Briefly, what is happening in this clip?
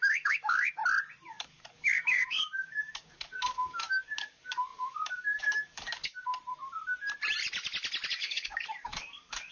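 White-rumped shama singing: varied whistled phrases and rising runs of notes, broken by dry rapid clicking and crackling rattles, the 'kretekan' call.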